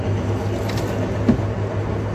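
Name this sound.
blender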